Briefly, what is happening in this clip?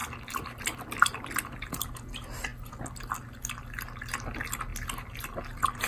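Shiba Inu puppy lapping water from a stainless-steel bowl.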